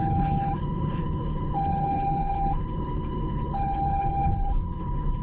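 Ambulance's two-tone hi-lo siren, switching between a lower and a higher tone once a second, over a steady low rumble.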